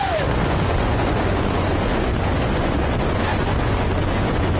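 Helicopter cabin noise in flight: rotor and engine running loud and steady, with wind buffeting the microphone. A short rising-and-falling cry, a passenger's whoop, right at the start.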